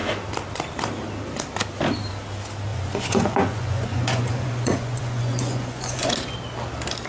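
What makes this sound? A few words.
handling noise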